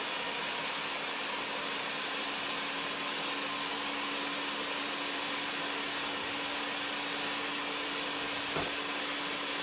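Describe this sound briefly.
A loud, steady electric appliance motor running with a constant low hum.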